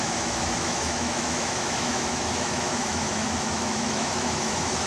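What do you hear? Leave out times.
Inside a Montreal Metro AZUR rubber-tyred train running at speed through the tunnel: a steady, loud rolling rumble with a low, even hum.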